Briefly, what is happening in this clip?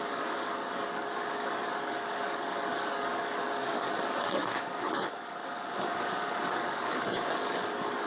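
Handling of a tactical backpack: nylon straps and plastic buckles rustling and clicking.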